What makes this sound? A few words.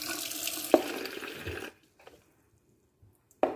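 water tap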